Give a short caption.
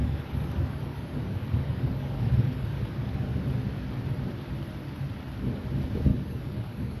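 Thunder rumbling over rain.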